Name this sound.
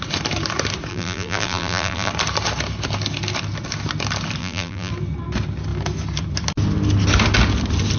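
newspaper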